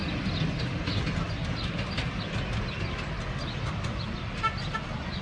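Miniature railway train running along its narrow-gauge track: a steady low rumble with light ticking. A few short high toots come near the end.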